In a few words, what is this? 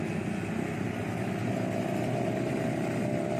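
road traffic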